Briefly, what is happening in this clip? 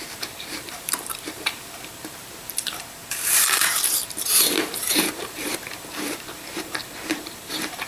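Biting into a raw apple half and chewing it.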